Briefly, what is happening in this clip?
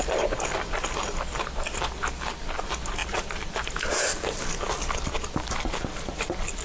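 Close-miked chewing of a mouthful of braised kimchi with Cheongyang green chili: many small wet clicks and crunches.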